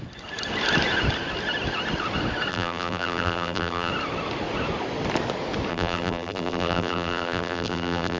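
Spinning fishing reel being cranked, a steady wavering whine, over wind noise.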